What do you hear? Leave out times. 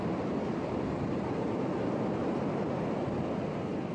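Damaging high wind, sustained around 30–45 mph with gusts of 60 mph and more, rushing through bare trees and buffeting the microphone: a steady, deep rush with no let-up, like a constant freight train.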